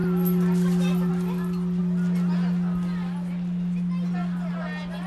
Pupils ringing the peace bell in Hiroshima Peace Park.
Recorded with Olympus DM-550
中国地方, 日本, November 2019